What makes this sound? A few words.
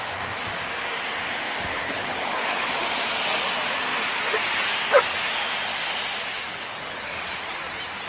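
whistle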